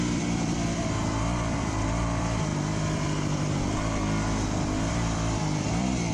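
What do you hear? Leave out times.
Dirt bike engine running with its pitch rising and falling as the throttle opens and closes, over a steady rush of noise.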